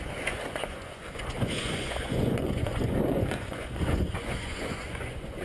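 Hockey skate blades scraping and gliding on rink ice, with wind rumbling on the microphone. A few sharp clicks of a stick blade on the puck are scattered through it.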